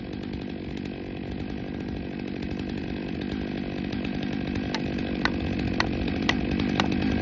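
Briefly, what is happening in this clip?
Chainsaw cutting into a tree trunk at full throttle, its pitch dipping as it bogs under load.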